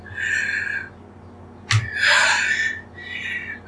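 A man panting heavily, three loud breaths about a second apart, acting out a character who is out of breath; a short click just before the second breath.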